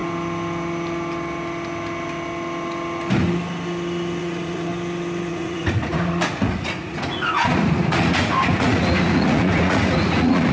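HBY6-10 interlocking soil-cement brick machine running with a steady hum and a sharp click about three seconds in. From about halfway there is a fast, irregular run of loud metal clanks and knocks as the machine works through a cycle and the freshly moulded bricks come out onto the steel pallet table.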